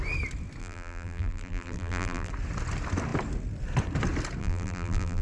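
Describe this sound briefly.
Downhill mountain bike ridden at race speed over an urban course, heard from a camera on the bike or rider: a steady rumble of tyres and wind against the windscreened microphone, with many sharp knocks and rattles as the bike hits bumps, steps and landings.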